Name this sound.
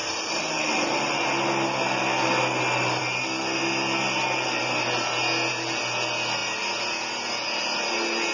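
angle grinder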